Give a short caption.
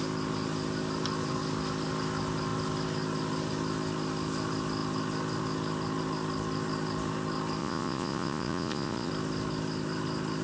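Steady electric hum of an aquarium air pump, with a faint high pulsing tone above it.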